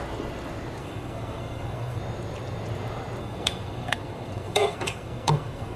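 Light clinks and taps of dishes and serving utensils as side dishes are plated: one near the start and a handful more in the second half. Under them runs a steady low hum of kitchen machinery.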